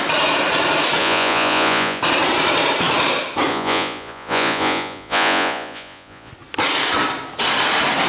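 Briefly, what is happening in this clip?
Paintball markers firing in rapid volleys, with paintballs striking the corrugated sheet-metal walls.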